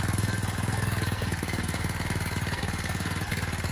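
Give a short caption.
Hangkai 4 hp single-cylinder four-stroke outboard motor running steadily at a constant speed, just started for the first time after a year in storage.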